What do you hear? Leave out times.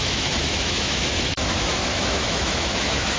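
Waterfall in monsoon flood, a heavy muddy torrent pouring down a rock face: a steady, even rushing of water with no break.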